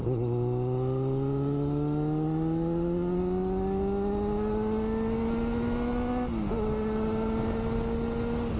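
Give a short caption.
Yamaha XJ6 motorcycle's inline-four engine through an open can-style exhaust, accelerating with a rising note, upshifting and cruising.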